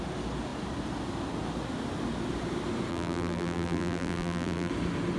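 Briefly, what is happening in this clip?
NJ Transit Comet passenger coaches rolling past as the train pulls out of the station, with a steady rumble of wheels on rail.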